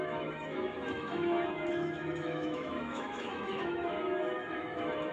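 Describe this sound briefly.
Change ringing on Bristol Cathedral's ring of eight church bells (21 cwt tenor, tuned to E-flat), heard from the ringing chamber below. The bells strike one after another in continuous rows, each row stepping down in pitch.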